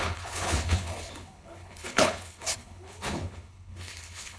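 Plastic shrink-wrap crinkling and tearing as a trading-card box is unwrapped and opened, with a sharp crack about two seconds in and a smaller one a second later. Foil card packs rustle as they are spread out.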